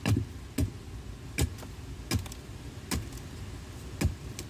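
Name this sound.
wood chopping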